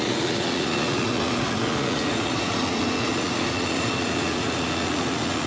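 A new upright vacuum cleaner running steadily as it is pushed over carpet: an even motor hum with a constant high tone.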